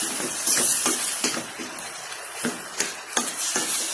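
Wooden spatula stirring sautéed pork pieces in a stainless steel frying pan: a steady sizzle with repeated scrapes and knocks of the spatula against the pan.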